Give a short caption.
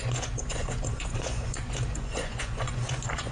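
Close-up crunching and chewing of a chocolate-coated ice cream bar: the hard chocolate shell cracks in many quick, small crackles and mouth clicks as it is bitten and chewed.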